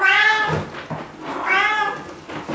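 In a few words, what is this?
kitten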